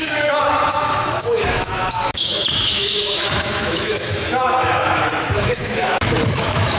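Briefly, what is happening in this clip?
A basketball dribbling and bouncing on a hardwood gym floor, with players' voices echoing in a large hall.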